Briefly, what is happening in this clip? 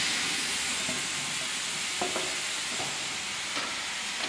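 Hydraulic vertical log band saw cutting through a log fed by its carriage: a loud, steady hiss of the blade in the wood that swells and eases in long waves.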